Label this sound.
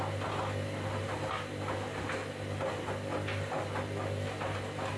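washing machine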